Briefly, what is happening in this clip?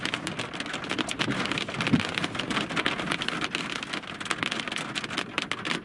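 Rain falling on a vehicle's windshield and roof, heard from inside the cab as a dense, steady crackle of drops.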